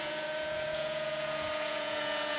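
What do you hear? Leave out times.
Align T-Rex 600N nitro RC helicopter in aerobatic flight: its OS .50 Hyper glow engine with MP5 muffler whines steadily along with the rotor.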